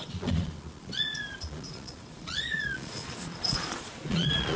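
Two-week-old kittens mewing: three short, high-pitched cries that rise and then fall, about a second and a half apart. Low thumps come about half a second in and again near the end.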